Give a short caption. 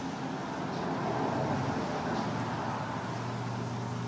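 Steady low engine hum over a noisy hiss, like a motor vehicle running nearby, with no clear start or stop.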